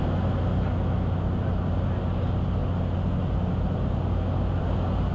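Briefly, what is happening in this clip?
Ferry's engines giving a steady, unchanging low drone, with an even rushing noise over it.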